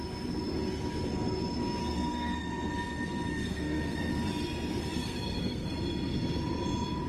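CSX mixed freight train rolling past, its wheels squealing in several steady high tones over the low rumble of the train as it takes the curve from eastbound to northbound, flange squeal from the turn.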